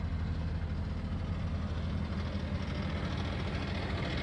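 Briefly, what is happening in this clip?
Ford F-550 bucket truck's engine idling steadily, heard from inside the cab.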